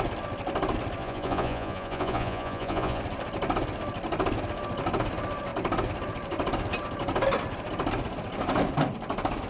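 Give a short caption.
Old diesel tractor engine running with a fast, steady clatter.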